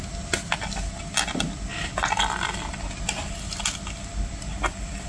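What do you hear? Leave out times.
Light clicks and taps of a soldering iron and solder being handled at the bench.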